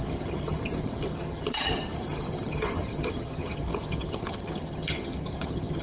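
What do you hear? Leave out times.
Metal fork clinking and scraping against a glass plate as food is scooped up.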